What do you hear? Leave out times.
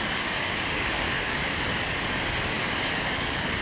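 Motor and propeller of a Tornado FPV model plane, heard from a GoPro on the plane's nose.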